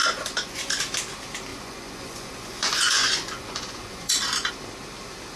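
Aluminum angle rails and ball-bearing drawer slides clattering as they are handled on a plywood base: three short bursts of metallic clicks and rattles, near the start, about halfway through and about two thirds through.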